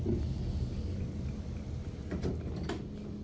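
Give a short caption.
Door of a Deutsche Bahn Intercity 2 double-deck coach opening at the platform.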